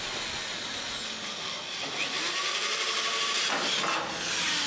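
Cordless drill running. Its motor whine climbs to full speed about two seconds in, the bit grinds loudly into a panel, and the whine falls away near the end.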